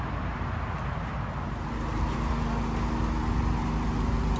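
A car engine idling steadily, which comes in about two seconds in, over a low background rumble.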